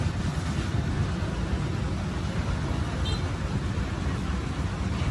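Steady street traffic noise, an even rumble of passing vehicles, with a brief high chirp about three seconds in.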